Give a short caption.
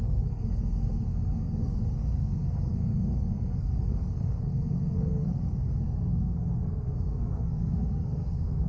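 Small four-cylinder engine of a 1946 Luscombe 8A running at low power as the taildragger rolls out on the runway after landing, heard inside the cabin as a steady low rumble.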